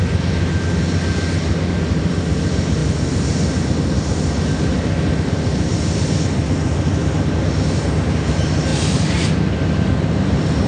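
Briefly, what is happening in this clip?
Freight train of double-stack container cars rolling past, a steady rumble of steel wheels on rail with a few sharp clanks.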